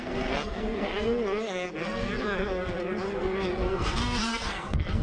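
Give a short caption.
Two-stroke motocross bikes racing, their engines revving up and down through the gears, more than one at a time, with a rough wind rumble on the microphone underneath.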